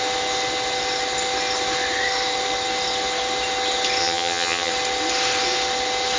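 Steady, high-pitched insect buzz, dipping slightly about two and a half seconds in, over a constant low hum. No elephant calls.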